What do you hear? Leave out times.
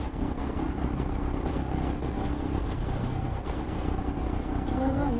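Motorcycle engine running steadily at highway speed, with heavy wind and road rumble on the rider's microphone.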